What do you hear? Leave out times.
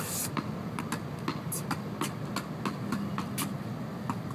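Tennis balls bouncing on a hard court and being struck by a racquet: a run of sharp, irregular pops throughout.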